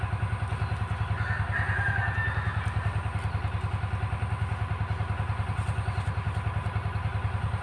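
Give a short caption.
Diesel engine driving an irrigation pump for the rice fields, running steadily with a low, even throb.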